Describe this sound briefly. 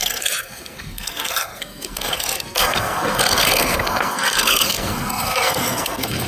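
A hand saw cutting through wooden sticks in two loud runs of quick, rapid strokes.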